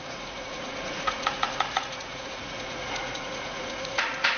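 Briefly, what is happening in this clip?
Automated arc welding on a pipe elbow seam: the welding arc crackles steadily over a constant machine hum.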